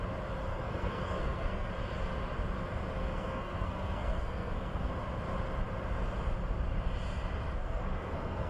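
Turbofan engines of an Airbus A320neo (CFM LEAP-1A) on the runway, heard at a distance: a steady rumble with a faint whine.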